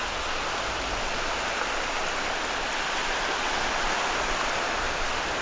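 Ocean surf breaking and washing up a sandy beach: a steady, uneven rush of waves.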